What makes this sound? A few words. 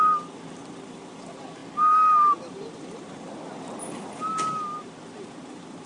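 whistle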